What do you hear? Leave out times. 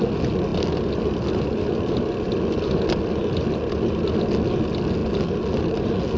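Wind rumbling steadily over a handlebar-mounted action camera's microphone on a bicycle riding at about 20 km/h, mixed with tyre noise on asphalt.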